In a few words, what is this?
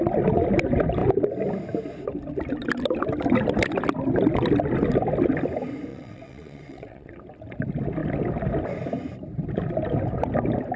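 underwater bubbles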